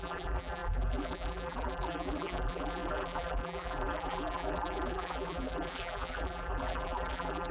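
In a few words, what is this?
shoreline water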